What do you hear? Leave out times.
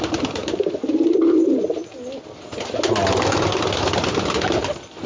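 Domestic pigeons cooing over and over, several birds at once.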